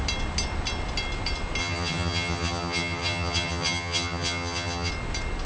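Railroad grade-crossing bell ringing in quick, even strokes, about three a second, over a steady low rumble, with one sharp knock near the end.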